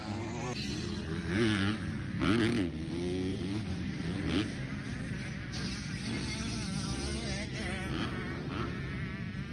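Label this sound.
dirt bike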